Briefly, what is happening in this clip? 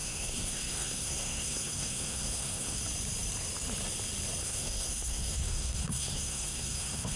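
Steady high-pitched night insect chorus, several insects each holding a level tone. Scattered rustles and snaps of someone moving through undergrowth.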